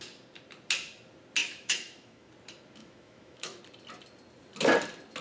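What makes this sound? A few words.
hand tools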